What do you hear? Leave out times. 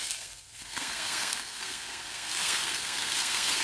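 Grass being cut by hand.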